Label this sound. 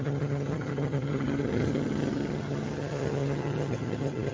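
motorcycle engine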